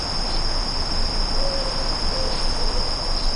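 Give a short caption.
Insects chirping in a steady, unbroken high chorus.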